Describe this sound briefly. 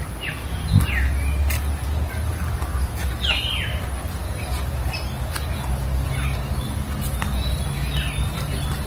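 Birds calling in tropical rainforest.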